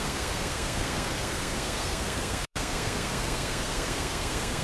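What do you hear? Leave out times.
Pink noise test signal for checking stereo speakers.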